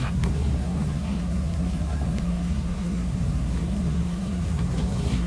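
Steady low electrical hum, with faint brief rustles and scrapes of hands pressing and smoothing paper on a craft mat, about a third of a second in and again around five seconds in.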